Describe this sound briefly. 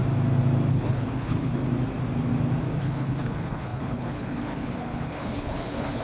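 Engine drone of a passing vehicle.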